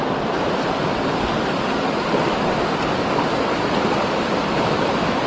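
Trout river's current rushing steadily: a constant, even noise of flowing water.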